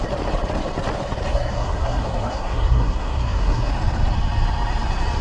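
Sur-Ron Light Bee X electric dirt bike ridden along a dirt trail: a steady low rumble of wind and tyres on the helmet microphone, with a faint motor whine.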